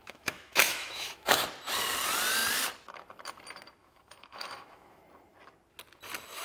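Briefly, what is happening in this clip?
Ratchet wrench run down on the Honda CX500's cylinder head bolts in three spells.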